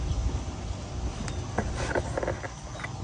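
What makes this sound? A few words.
outdoor ambience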